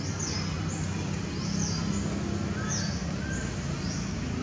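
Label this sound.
bird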